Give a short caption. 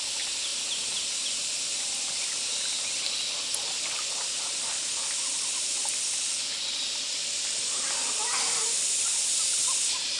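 A steady high hiss throughout.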